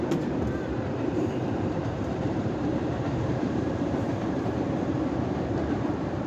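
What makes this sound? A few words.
traffic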